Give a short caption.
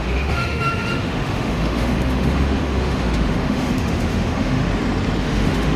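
Steady outdoor city noise of distant traffic.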